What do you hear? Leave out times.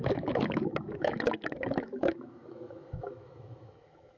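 Scuba diver breathing underwater through a regulator.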